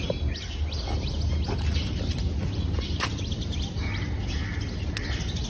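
Outdoor ambience: a steady low rumble with faint bird chirps and a few light clicks.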